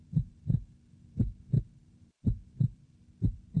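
Heartbeat sound, a steady lub-dub: four double beats about a second apart, over a faint low hum.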